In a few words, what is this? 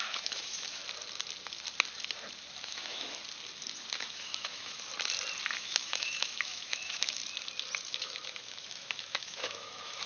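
frying food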